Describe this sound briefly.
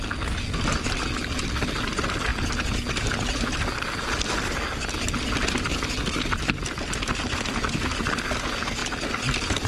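Mountain bike riding fast down rocky singletrack: a steady rush and low rumble of wind and tyres, with frequent small rattles and knocks from the bike over rocks and roots.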